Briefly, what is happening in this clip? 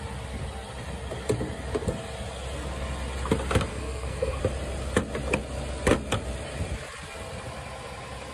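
Diesel fuel pump at a filling station running with a steady hum while diesel is topped off into a camper van's tank through the nozzle, a little at a time.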